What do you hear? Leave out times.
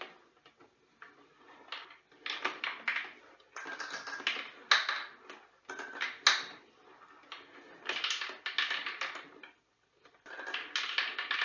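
Gumballs rolling and clattering down the zigzag and wavy MDF tracks of a homemade gumball-machine marble run, knocking against the track walls and each other in repeated bursts with short pauses between them.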